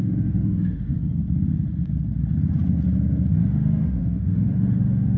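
Off-road vehicle engine running steadily at low revs, its pitch rising and falling a little as the throttle changes.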